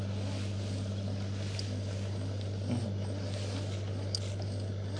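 Small boat engine idling with a steady low hum.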